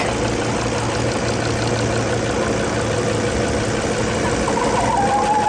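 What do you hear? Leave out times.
Volvo engine idling with a steady whistle, the vacuum leak of a failed PCV valve diaphragm, which goes with a lean-running code.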